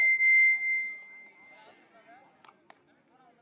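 A single long, steady, high whistle blast lasting about two seconds, over a man's voice and crowd voices. Two sharp slaps come about two and a half seconds in.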